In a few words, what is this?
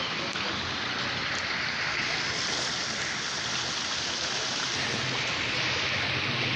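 running water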